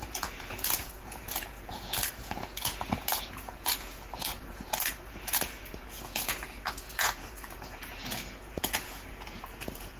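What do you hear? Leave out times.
Pit bull gnawing a dried pig ear.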